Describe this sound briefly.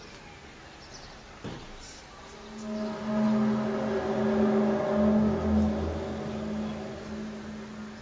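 A low, steady tone with higher overtones above it, the unexplained 'strange sound' heard over a city of high-rise blocks.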